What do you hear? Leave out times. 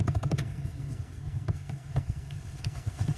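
Scattered knocks, scrapes and creaks of wood as someone moves about on a rustic wooden pole ladder, over a steady low hum.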